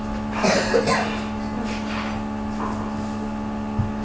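A person coughing briefly, about half a second in, over a steady electrical hum from the recording setup.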